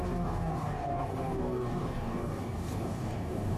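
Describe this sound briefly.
Scania Citywide LE (CK250UB) city bus running, its diesel engine droning under a whine that rises and falls as the bus changes speed.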